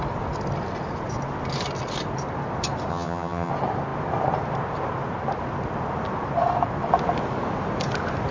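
Steady outdoor background noise with a few light clicks and some short high chirps, the loudest of them a little after halfway.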